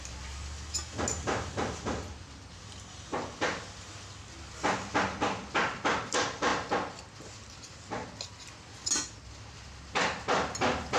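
Eating sounds: runs of quick chewing on mouthfuls of instant noodles, about three a second, and a metal spoon and fork clinking against a ceramic plate, with one sharp, loud clink about nine and a half seconds in.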